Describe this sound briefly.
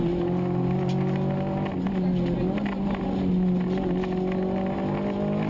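Rally car engine at full effort, heard from inside the cabin.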